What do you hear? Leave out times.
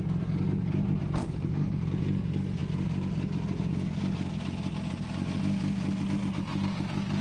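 Mitsubishi Lancer Evolution VI rally car's turbocharged 4G63 four-cylinder engine idling steadily.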